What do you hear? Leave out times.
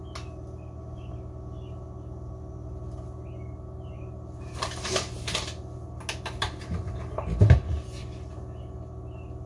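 Pizza dough being stirred by hand in a mixing bowl as flour is worked in: scattered clicks and scrapes of the spoon against the bowl.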